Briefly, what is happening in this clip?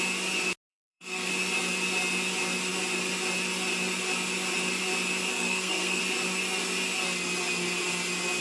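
Electric stand mixer running steadily with a high motor whine as its beater creams margarine and sugar in the bowl.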